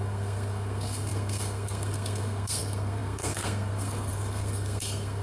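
Plastic paint-marker pens clicking and knocking against each other as markers are picked out of and set back into a row on a table: a few sharp clicks, with a short cluster about three seconds in. A steady low hum runs underneath.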